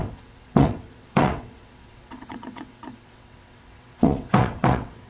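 Sharp knocks of a Ford C6 transmission valve body being rapped on the workbench to work stuck valves loose: three in the first second and a half, a few faint light clicks in the middle, then three more near the end.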